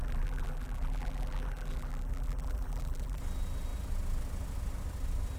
soundmap: köln/ nrw
im berufverkehr morgens
project: social ambiences/ listen to the people - in & outdoor nearfield recordings